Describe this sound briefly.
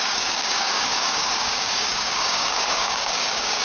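Steady hiss of steam from a 7½-inch-gauge live-steam locomotive as it runs along the track.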